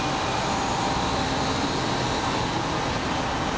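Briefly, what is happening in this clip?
1998 Hyd-Mech S-25P swing-frame horizontal band saw running, its blade cutting steel under flowing coolant: a loud, steady machine noise with faint high whines coming and going.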